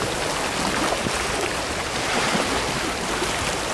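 Steady wash of sea water and wind noise, with one faint click about a second in.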